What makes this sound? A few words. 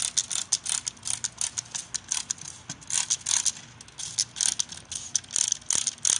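spray bottle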